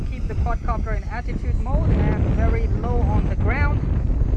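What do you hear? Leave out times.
Small FPV racing quadcopter in flight, its motors whining in runs that rise and fall in pitch with the throttle, under heavy wind buffeting on the microphone.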